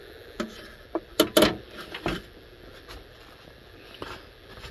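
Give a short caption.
Clicks and knocks of a computer circuit board being lowered and set down onto a metal card cage.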